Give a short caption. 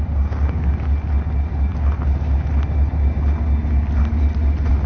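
Norfolk Southern GE wide-cab diesel-electric locomotive idling at a standstill.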